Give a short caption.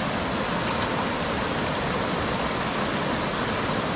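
A swollen river running over rocks: a steady, even rush of water.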